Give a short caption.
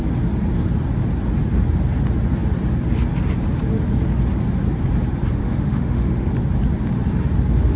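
Steady low background rumble, with faint scratching and rustling as a needle and thread are drawn through fabric to sew on a button.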